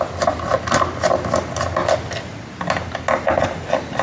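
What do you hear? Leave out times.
Small screwdriver working the screws of a screw terminal block, giving a run of light, irregular metallic clicks and scrapes as the screws are loosened.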